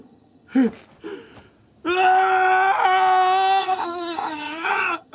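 A young man crying out in anguish. Three short gasping sobs are followed by a long wail held at one pitch for about three seconds, then one more sob at the end.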